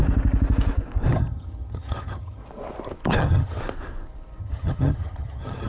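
A Honda dual-sport motorcycle engine idling with an even pulse, then switched off about half a second in. Irregular crunching of dry fallen leaves underfoot follows as the rider gets off and steps around the bike.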